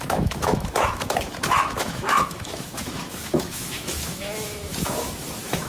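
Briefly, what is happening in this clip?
Horses trotting across a grass paddock, their hoofbeats coming in a quick irregular run of thuds.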